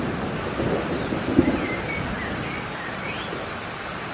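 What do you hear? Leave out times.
Rain falling onto pond water, an even hiss of drops splashing on the surface.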